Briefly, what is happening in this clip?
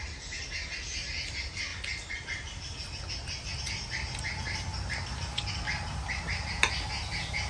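Small birds chirping in the background, many short repeated chirps, over a low steady hum.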